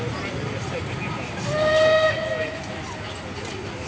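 Steam whistle of the departing Merchant Navy class locomotive 35028 Clan Line, one long note of just under a second about two seconds in, sagging slightly in pitch as it closes. Under it runs the low rumble of the train pulling away.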